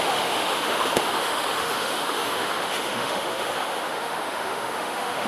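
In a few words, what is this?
stream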